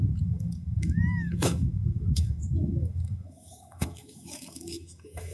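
Low rumbling noise on a hand-held phone's microphone for the first three and a half seconds. About a second in there is a short call that rises and falls in pitch, then a sharp click, and another click about four seconds in.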